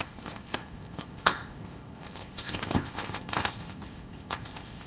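Plastic DVD keep case being opened and handled: scattered sharp clicks and snaps of the plastic, the loudest about one and a half seconds in and again around three and a half seconds in.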